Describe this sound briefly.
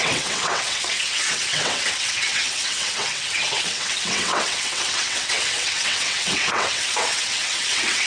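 Fish frying in hot oil in a pan, a steady sizzle, with a few sharp taps of a kitchen knife on a plastic chopping board as a red onion is sliced.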